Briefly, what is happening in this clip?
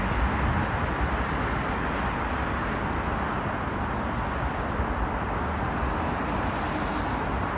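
Steady road traffic noise, with wind rumbling unevenly on the microphone.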